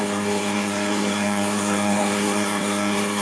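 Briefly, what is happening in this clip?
Milling machine spindle running a homemade two-insert APMT carbide cutter through cold-rolled steel, cutting a shoulder: a steady mechanical whine of several held tones.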